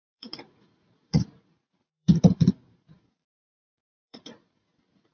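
Computer keyboard keys tapped in short, scattered groups, including a quick run of four strokes around the middle, as numbers are typed in.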